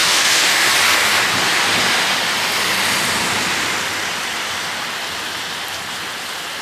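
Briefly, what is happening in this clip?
Steady rain falling during a thunderstorm.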